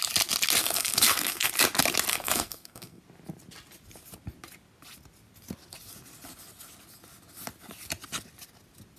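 Foil wrapper of a Pokémon booster pack being torn open and crinkled by hand: a dense crackling for about three seconds that stops abruptly, followed by only faint rustles and small ticks of handling.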